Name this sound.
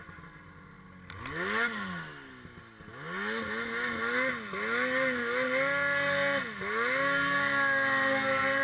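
snowmobile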